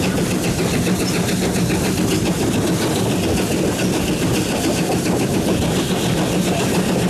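GWR Modified Hall 4-6-0 steam locomotive 6990 working hard under power: a fast, even exhaust beat from the chimney over the running noise of the engine on the rails.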